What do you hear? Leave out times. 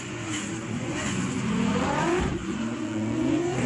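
Drift cars' engines revving hard.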